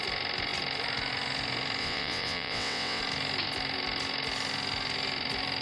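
Jensen Model 65 toy steam engine running at speed, belt-driving a Jensen Model 15 toy generator at a 1:1 ratio: a steady, fast mechanical whir with a constant low hum.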